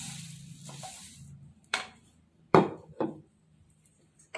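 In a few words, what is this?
puffed rice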